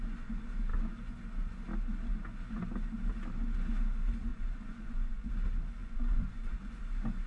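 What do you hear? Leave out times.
Steady wind noise on the microphone over the rush of water along the hulls of a Stiletto 27 catamaran sailing at about 9 to 11 knots.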